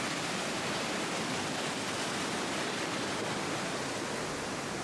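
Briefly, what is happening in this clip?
Steady rushing of a mountain stream.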